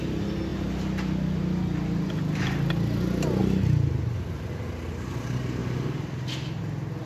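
A motor vehicle's engine passing close by on the road: it grows louder to a peak about three and a half seconds in, its pitch dropping as it goes past, then fades. A few sharp knocks sound over it.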